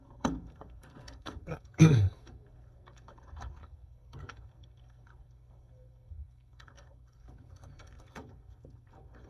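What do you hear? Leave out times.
Small clicks and rustling of wires as spade connectors are pushed onto the terminals of a furnace pressure switch.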